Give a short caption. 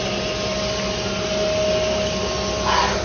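Steady hiss and hum of the compressed-air system of JNR Class D52 steam locomotive D5270, which is worked on air from two compressors carried in its tender instead of steam because its boiler is damaged.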